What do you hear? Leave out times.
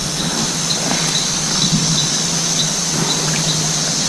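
Outdoor ambience of insects.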